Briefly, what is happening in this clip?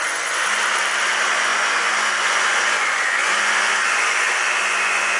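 Corded angle grinder grinding the concrete floor-to-wall joint of a pool.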